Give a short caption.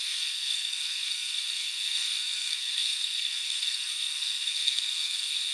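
Sandpaper held against a workpiece spinning in a metal lathe: a steady, even hiss that does not change.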